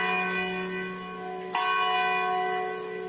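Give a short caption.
Four church bells swinging in a full distesa peal, overlapping strikes ringing on with a steady hum beneath.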